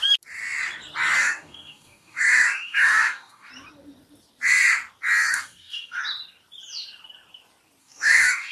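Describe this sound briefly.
Crows cawing in short runs of two or three calls.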